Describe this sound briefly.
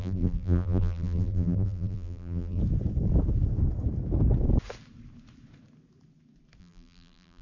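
Strong mountain wind buffeting the microphone in gusts, with irregular crackling knocks.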